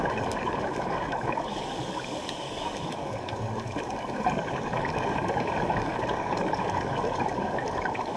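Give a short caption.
Scuba diving heard underwater through a GoPro housing: a steady, muffled wash of water and bubbles.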